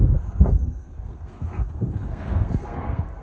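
Footsteps crunching on a gravel yard: a few uneven steps while walking.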